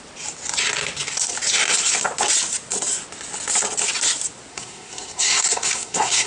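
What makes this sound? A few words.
book pages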